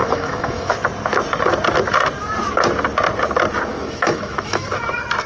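Screwdriver clicking and scraping against a screw and the plastic housing of an air fryer being taken apart, in irregular sharp clicks, the loudest about three and four seconds in.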